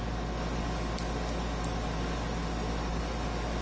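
Steady low background hum and hiss, with a few faint, brief ticks in the first two seconds.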